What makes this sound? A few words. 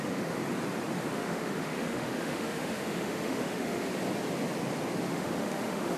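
surf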